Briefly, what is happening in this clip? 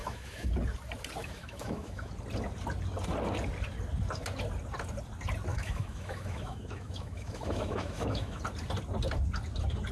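Small open sailboat under way on choppy water: water slaps and splashes against the hull at irregular intervals.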